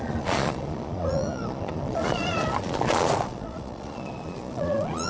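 Kittens about four and a half weeks old mewing: several short high mews that rise and fall, and one longer mew near the end. Short bursts of noise come in between, the loudest about halfway through.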